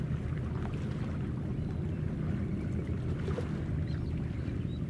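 Steady low rumble of a ship's engines running, with a few faint high chirps over it.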